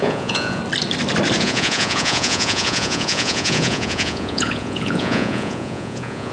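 Water dripping from a stainless steel mesh strainer of freshly rinsed poha into the glass bowl below as it drains. It is faint: a quick patter of drops that thins to a few single drips about four and a half seconds in.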